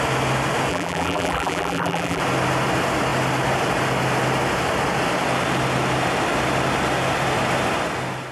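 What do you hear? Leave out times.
Steady flight-deck noise of a Boeing 727 in flight: an even rush of airflow with a constant low hum underneath.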